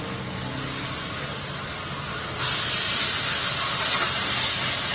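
A burning car, its fire giving off a steady rushing hiss that suddenly grows louder about two and a half seconds in; the onlooker takes it that the fire has reached the gas tank.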